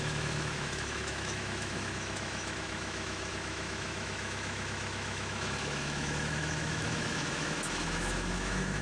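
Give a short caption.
Truck engine heard from inside the cab while driving slowly along a street.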